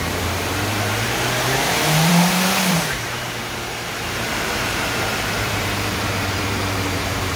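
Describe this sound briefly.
Turbocharged Volvo engine on a chassis dyno.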